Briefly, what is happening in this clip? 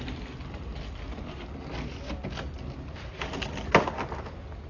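Outdoor background noise.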